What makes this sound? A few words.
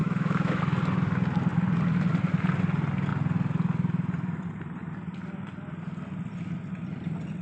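motorcycle engine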